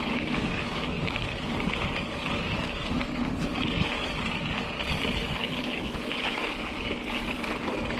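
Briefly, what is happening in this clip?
Mountain bike being ridden on a dirt singletrack.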